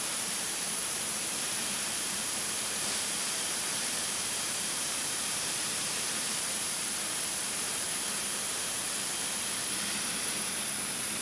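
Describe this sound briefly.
Jet car's turbine engine spooling up.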